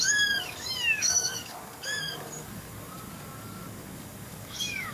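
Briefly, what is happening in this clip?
Meowing plush puppy toy playing recorded kitten meows.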